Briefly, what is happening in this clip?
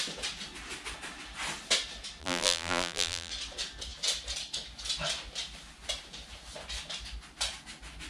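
A dog searching around a room with a wooden floor.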